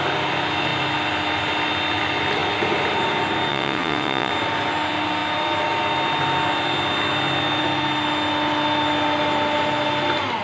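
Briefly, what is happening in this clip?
Electric hand mixer running steadily at constant speed, its beaters whipping cream for ice cream.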